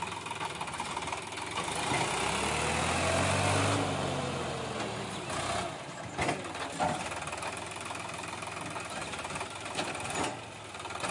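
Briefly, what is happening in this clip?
Sonalika tractor's diesel engine running while it hauls a tipper trailer over rough dirt.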